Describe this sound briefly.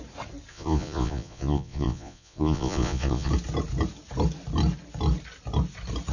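A sow and her newborn piglets grunting: many short grunts in quick succession.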